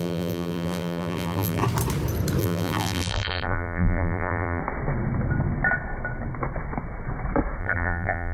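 A dog panting, with several sharp clicks.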